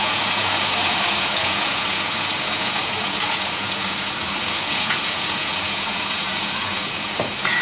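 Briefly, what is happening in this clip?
Arrowroot slurry sizzling as it is poured into a hot kadai of fried onions and garlic and stirred in with a spatula.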